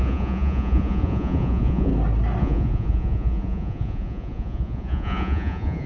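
Truck engine running as the truck passes close by, a loud low rumble that drops away about two and a half seconds in.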